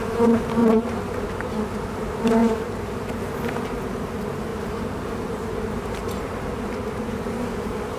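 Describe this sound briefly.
Honeybee colony humming steadily from an open hive.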